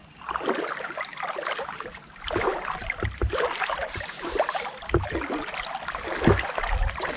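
Legs wading through shallow creek water, sloshing and splashing in uneven surges with each stride, with low thuds of footfalls or wind on the microphone.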